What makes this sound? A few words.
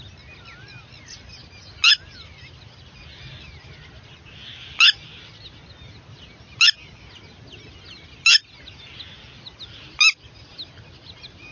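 lapwing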